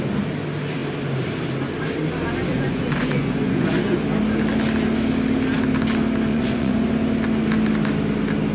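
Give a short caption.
Inside a bus: engine running and cabin rattling as the bus manoeuvres off its stand.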